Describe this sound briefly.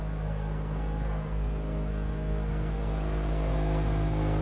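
A dB drag competition car audio system's subwoofers playing a steady, very loud deep bass tone, with a stack of higher overtones above it. This is a sound-pressure run being measured.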